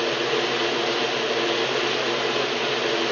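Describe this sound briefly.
NutriBullet personal blender running steadily, its motor spinning the blade through a thick mix of fruit and water as it purees it into a shake.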